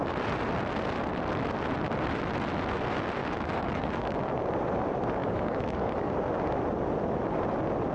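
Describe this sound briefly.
Air rushing past a skydiving camera's microphone during a tandem jump: a loud, steady wind noise.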